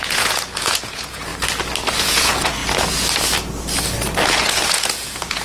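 White plastic poly mailer bag crinkling and rustling as a cardboard box is worked out of it by hand, with a low thud near the end as the box comes down on the wooden table.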